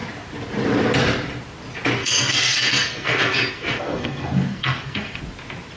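Kitchen tidying: a handful of knocks and clatters of dishes and a dishwasher rack being unloaded, with a longer clatter about two seconds in.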